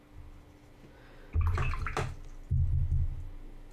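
Watercolour brush swished and tapped in a jar of rinse water: two splashy bursts with low knocks, about one and a half seconds in and again near three seconds, with a sharp click between them.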